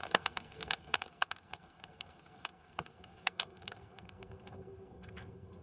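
Freshly lit kindling and fine splits crackling and popping in a tent wood stove as the fire catches. The sharp cracks come thick at first, then thin out over the last couple of seconds, over a low steady rush.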